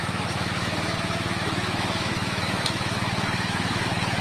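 Shallow rocky river rushing over stones in a steady, even wash. Under the water runs a steady, low, rapid throb, like a small engine running.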